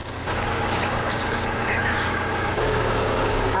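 Car engine running at idle, its low hum growing louder about three quarters of the way in, with a few hand claps in the first half.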